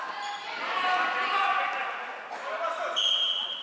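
Voices of players and spectators in a sports hall, then, about three seconds in, a floorball referee's whistle blown in one long steady high blast that carries on past the end.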